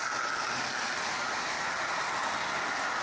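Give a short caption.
Marx tinplate O-gauge electric train running steadily on three-rail tubular track, its motor and wheels making a continuous whir.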